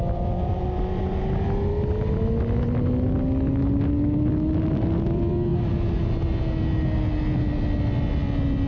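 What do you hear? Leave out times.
Yamaha YZF-R6 inline-four motorcycle engine heard on the ride.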